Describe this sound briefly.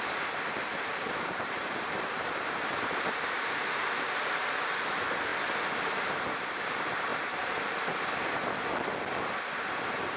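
A model jet turbine (100N class) running in a BVM F9F-6 Cougar RC jet, heard from a camera on the airframe as a steady rushing whine through landing approach and rollout.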